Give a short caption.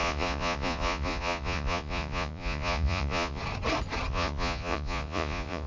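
Bow saw cutting through a wooden pole with quick, even back-and-forth strokes.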